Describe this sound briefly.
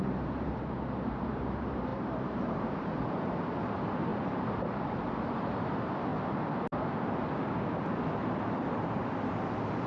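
Car driving through city traffic: steady road and tyre noise with surrounding traffic.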